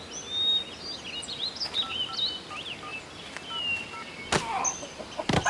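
Woodland birdsong: many small birds chirping and whistling in short rising and falling calls. A sharp knock comes about four and a half seconds in, and a heavier thud about a second later.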